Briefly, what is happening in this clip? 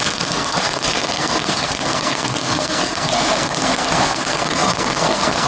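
Stick (shielded metal arc) welding on steel: the electrode's arc crackles and hisses steadily.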